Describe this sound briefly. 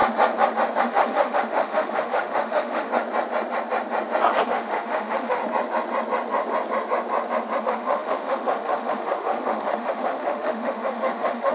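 Sound-equipped On30 model steam locomotive chuffing steadily from its onboard speaker: a fast, even run of exhaust beats, thin with no deep bass.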